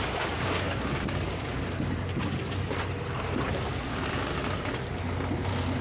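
Boat engines idling in a steady low hum, with water sloshing between the two hulls and wind noise on the microphone. A few short knocks sound in the first second.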